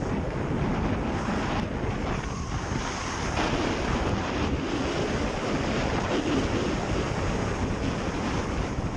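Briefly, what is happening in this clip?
Heavy wind buffeting on a helmet-mounted GoPro's microphone as a bicycle descends a paved road at about 26 to 36 mph, a dense low rushing that stays steady throughout.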